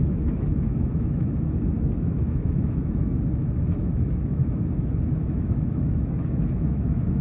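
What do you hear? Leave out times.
Steady low rumble of engine and airflow inside an airliner's cabin on final approach.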